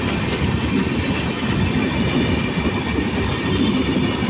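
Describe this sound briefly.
Rajdhani Express passenger coaches rolling past, a steady rumble with the wheels clicking over the rail joints.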